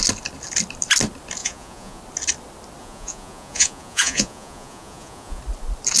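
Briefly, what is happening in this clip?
White-backed woodpecker pecking at food on a wooden bird feeder: irregular sharp taps and clicks.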